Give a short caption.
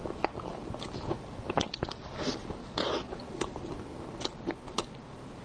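Close-miked chewing and wet mouth clicks of a person eating a green-filled cake pastry.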